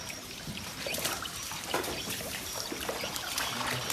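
Pool water splashing and trickling as crocodiles shift in and out of it, with scattered small irregular splashes and knocks.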